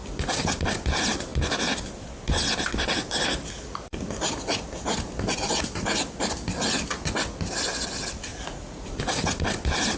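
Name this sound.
ballpoint pen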